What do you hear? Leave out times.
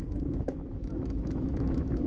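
Steady wind rush and road rumble picked up by an action camera mounted on a road bike's handlebar, riding at race speed over paved streets.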